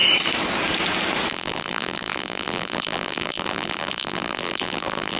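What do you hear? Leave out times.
Flying fox pup smacking and chewing banana.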